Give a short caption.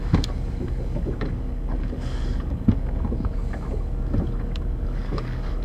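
Scattered light knocks and clicks in a fishing boat over a steady low hum.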